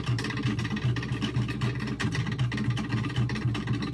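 Cook Islands drum ensemble playing a fast, even rhythm: quick sharp beats on wooden slit drums over a deeper drum pulsing underneath.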